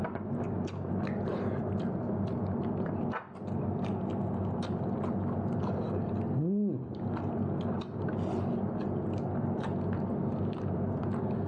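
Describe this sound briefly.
A person eating: chewing and biting with many short clicks, over a steady low hum.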